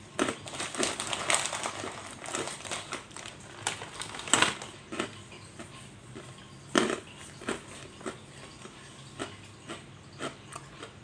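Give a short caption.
Plastic snack packet crinkling in irregular bursts, with crunchy biting and chewing.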